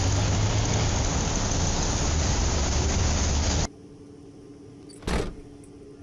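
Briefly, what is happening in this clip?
Vehicle engine sound running steadily with a low hum.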